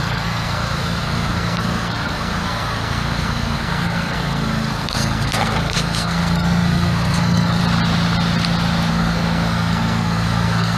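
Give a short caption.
A steady low hum.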